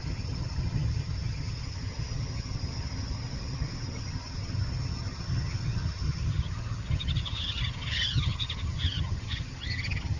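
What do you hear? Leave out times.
Waterside ambience.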